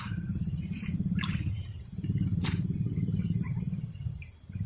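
Night-time chorus of insects, a high steady trill, over a low pulsing animal drone, with a short rush of water splashing at the start as the wet gill net is lifted and a sharp click a little before two and a half seconds in.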